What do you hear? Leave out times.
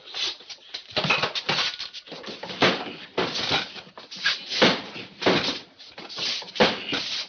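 Rapid, irregular clatter of crockery, cutlery and glass, with an occasional ringing clink, as dishes are handled hurriedly on a laden table.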